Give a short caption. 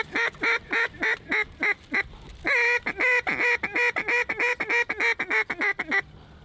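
Hand-blown duck call imitating a hen mallard.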